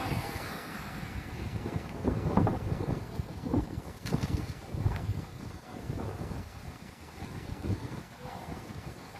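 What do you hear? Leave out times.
Wind gusting on the microphone in uneven low rumbles, with cars passing on the road.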